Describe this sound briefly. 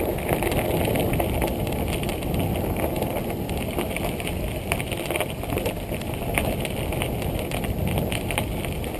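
Mountain bike rolling over a loose gravel track: tyres crunching on stones, with the frame and parts rattling in a dense run of small clicks.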